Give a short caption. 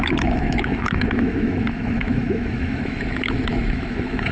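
Underwater sound from a snorkeler's camera: a muffled, wavering low rumble of moving water, with scattered sharp clicks and pops.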